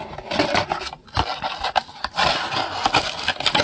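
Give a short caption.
Hands handling a cardboard trading-card mini-box and its foil-wrapped card packs.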